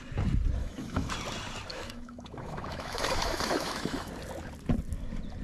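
A baitcasting reel being wound in against a hooked fish, its fine ticking under a steady wind rumble on the microphone, with rushes of water splashing at the surface around the middle and near the end.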